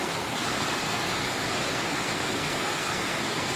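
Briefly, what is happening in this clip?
Heavy rain pouring down onto a wet road: a loud, steady hiss that holds unchanged throughout.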